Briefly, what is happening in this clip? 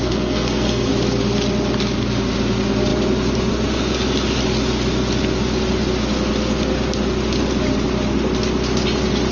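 Case 621C wheel loader's diesel engine running steadily.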